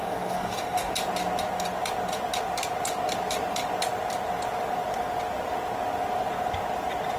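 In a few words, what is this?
nut and bolt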